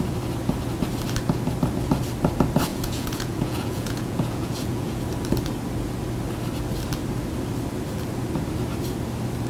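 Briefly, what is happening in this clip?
A pen scratching on paper in short strokes as figures are written out by hand, with faint scattered ticks, over a steady low room hum.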